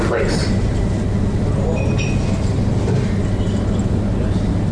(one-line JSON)
{"title": "Glasgow International Airport (GLA), Paisley, Renfrewshire, Verenigd Koninkrijk - 11-11-11 memorial day", "date": "2007-11-11 11:00:00", "description": "2 minutes silence at Glasgow airport to remember the end of the first world war", "latitude": "55.86", "longitude": "-4.44", "altitude": "6", "timezone": "Europe/London"}